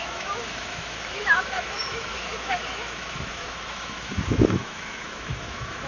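Street traffic rumbling steadily under faint voices of people nearby, with a loud low rumbling thump about four and a half seconds in.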